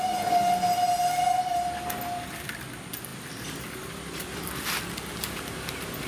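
A vehicle horn sounding one long steady note for about three seconds, then stopping, over the noise of passing road traffic.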